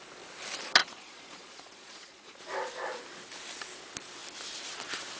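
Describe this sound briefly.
Newborn Dogo Argentino puppies, faint.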